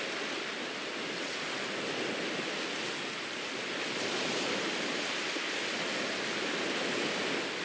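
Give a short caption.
Ocean surf washing onto a beach.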